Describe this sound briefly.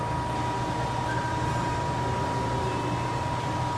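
Steady background hum and hiss with a constant high tone, unchanging throughout.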